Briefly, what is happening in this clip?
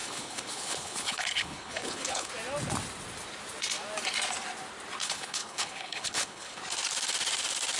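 Airsoft guns firing.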